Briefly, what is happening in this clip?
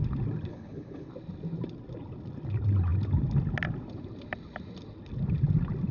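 Muffled underwater water noise picked up through a camera housing.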